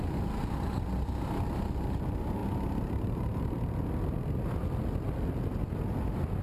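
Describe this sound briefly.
Go-kart engine running at speed, its pitch rising and falling as the kart accelerates out of corners and slows into them, under a heavy rush of wind and track noise on the onboard microphone.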